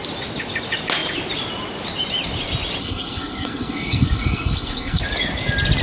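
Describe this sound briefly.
Birds chirping and singing, with a few sharp pops from the wood fire under the pot.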